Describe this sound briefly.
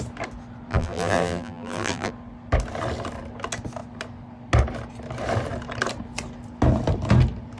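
Cardstock panels handled on a desk while double-sided tape is laid with a tape runner.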